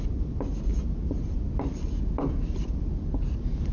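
Dry-erase marker writing on a whiteboard: about five short strokes of the marker tip, several with a brief falling squeak, the loudest about two and a half seconds in.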